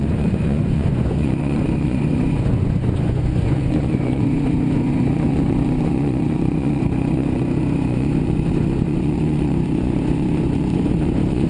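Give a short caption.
Yamaha V Star 650 Custom's V-twin engine running steadily at highway cruising speed, heard from the handlebars with wind rushing over the microphone.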